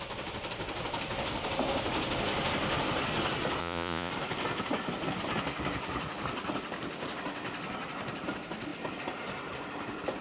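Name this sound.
steam train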